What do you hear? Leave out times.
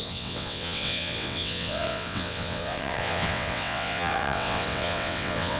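Indistinct voices, with scattered short thuds and knocks throughout.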